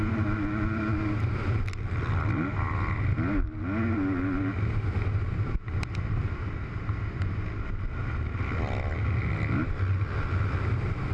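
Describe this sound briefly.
Motocross bike engine heard from on board at race speed, its pitch rising and falling over and over as the rider works the throttle and gears around the track. A few short knocks cut through it.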